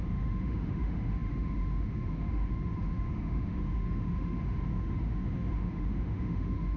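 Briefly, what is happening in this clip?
Cabin noise inside an Airbus A320-family jet airliner in flight: a steady low rumble of engines and airflow, with an engine whine that slowly sinks in pitch.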